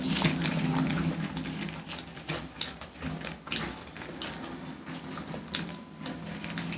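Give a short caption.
Soft close-up eating sounds: chewing with irregular wet mouth clicks and smacks, alongside fingers squishing and mixing rice and curry on a banana leaf.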